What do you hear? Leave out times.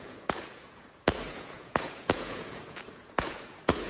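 A Bonfireworks Great Strobe 25-shot, 30 mm consumer firework battery firing.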